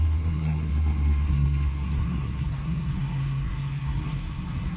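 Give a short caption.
Low, steady engine drone.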